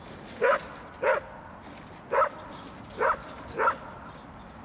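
Dog barking at a mock bear on a wheeled cart: five short single barks, the first two close together about a second in, then three more spaced under a second apart.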